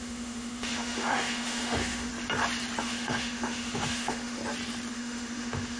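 Wooden spatula stirring semolina halwa in a nonstick wok as the wet sugar-and-ghee mixture sizzles, with a quick run of strokes against the pan starting about half a second in and easing off near the end. A steady low hum runs underneath.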